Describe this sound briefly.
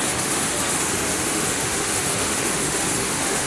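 Brown floodwater rushing over a weir: a loud, steady rush of churning white water, the river in spate.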